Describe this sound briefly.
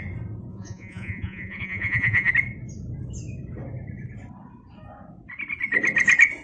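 Yellow-vented bulbul calling.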